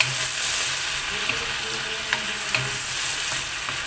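Chopped vegetables sizzling in a wok as a wooden spatula stirs them, with a steady hiss and about five light taps of the spatula against the pan.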